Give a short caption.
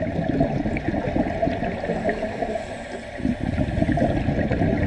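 Scuba diver breathing underwater on a regulator: rumbling, gurgling exhalation bubbles in long stretches.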